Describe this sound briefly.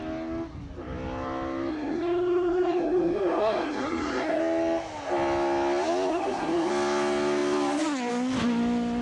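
Rally car engine pulling hard through the gears on a tarmac stage.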